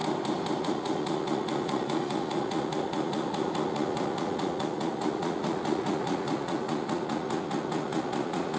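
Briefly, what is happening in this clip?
Hydraulic breaker on an excavator arm hammering its chisel into a brick wall: a rapid, even stream of blows that runs without a break.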